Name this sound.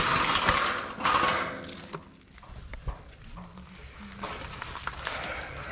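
gate chain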